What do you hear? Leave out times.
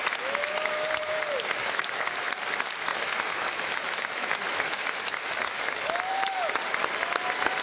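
A concert audience applauding steadily throughout.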